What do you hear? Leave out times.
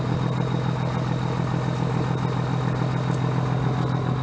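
A boat engine running loudly and steadily.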